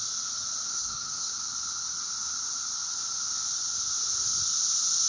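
Dense chorus of 17-year periodical cicadas (Brood X): a steady, loud, high-pitched hiss with a lower droning band beneath it, swelling a little toward the end.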